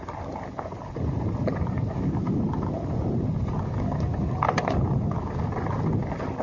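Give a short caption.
Mountain bike rolling fast down a dirt and gravel trail: tyre rumble and rattling of the bike over bumps, with wind buffeting the camera microphone.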